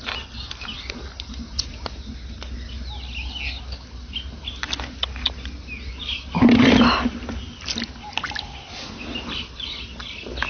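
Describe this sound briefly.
Scattered small clicks and wet crunches of hands digging for clams and crabs.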